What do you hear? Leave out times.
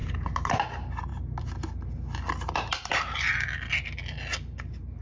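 A ring-pull cat-food can being opened by hand. There are sharp metallic clicks and knocks of the can on a wooden table.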